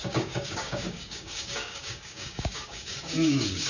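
Hand sanding or rubbing by hand on a small metal model part, in quick repeated strokes, with one sharp click partway through. Near the end there is a short low hum, the loudest sound in the stretch.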